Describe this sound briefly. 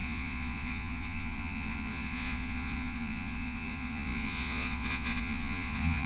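Sport motorcycle engine idling steadily.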